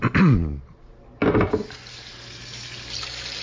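Kitchen faucet running into a stainless steel sink, water splashing over hands being rinsed above a wooden cutting board; the water comes on suddenly about a second in and then runs steadily. Just before it, a short sound falling in pitch.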